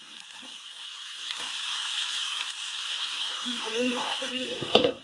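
Chopped onions frying in hot oil in a kadai as a steel spoon stirs them, the sizzle growing louder. A sharp knock near the end.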